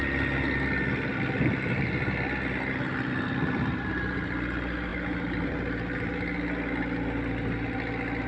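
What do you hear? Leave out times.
Nissan TD27 four-cylinder diesel engine running steadily at speed, driving a wooden river boat, with water rushing and splashing along the hull.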